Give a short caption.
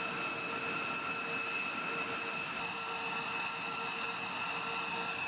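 B-2 Spirit's General Electric F118 turbofan engines running at ground idle: a steady jet whine of several high tones over a constant hiss.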